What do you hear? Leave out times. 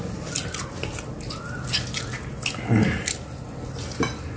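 People eating with their hands from glass bowls: chewing and mouth noises with scattered light clicks and clinks against the glass.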